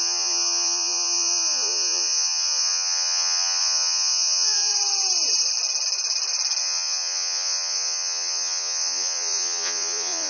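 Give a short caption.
Steady, high-pitched chorus of insects trilling, the loudest sound throughout.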